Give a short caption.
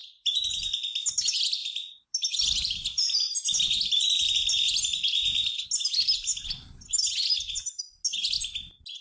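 A mixed group of European goldfinches, males and females, twittering and chattering together like a flock calling in flight.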